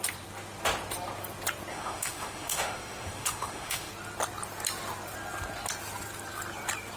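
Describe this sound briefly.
Close-miked chewing and crunching of roasted frog.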